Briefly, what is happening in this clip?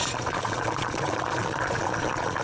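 A pot of soup boiling hard on a gas burner: a dense, steady bubbling over a low hum.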